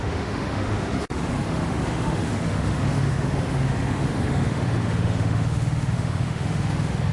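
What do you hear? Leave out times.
A motor running steadily under a wash of noise.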